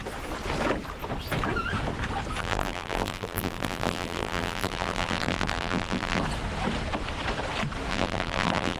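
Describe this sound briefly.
Water rushing and splashing along the hulls of an A-Class sailing catamaran as it picks up speed, with wind buffeting the microphone as a low rumble.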